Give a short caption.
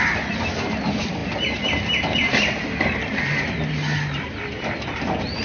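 Birds chirping in short, quick runs of repeated high notes around a pigeon aviary, with scattered sharp knocks and clicks.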